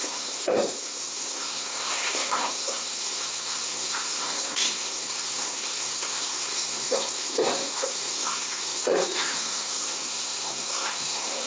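Shower water running steadily into a full bathtub, with four short sharp knocks as a man shifts about in the tub.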